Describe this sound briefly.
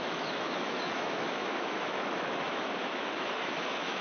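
Ocean surf breaking and washing up the beach in two long swells.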